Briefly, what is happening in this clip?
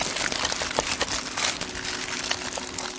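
Jindo dogs chewing pieces of boiled pork, an irregular run of crackling clicks and smacks, over a faint steady hum.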